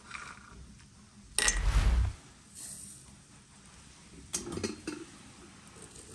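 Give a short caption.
Glass and metal kitchenware clinking and knocking as dried rosehips go into a glass teapot, with several sharp clicks, some with a brief ring.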